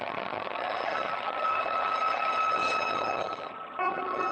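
Trial truck working up a steep, loose slope: a steady noise with a high-pitched whine that drops out about three and a half seconds in, and a sharp knock about four seconds in.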